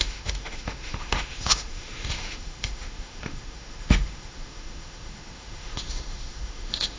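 Soft rustling and scraping of macramé cord and a thin wire filler being handled on a foam board, with scattered light clicks and one sharper click about halfway through.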